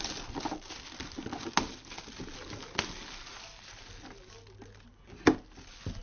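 Clear plastic bag crinkling as an autographed mini football helmet is handled and unwrapped, with a few sharp clicks and a louder knock about five and a half seconds in.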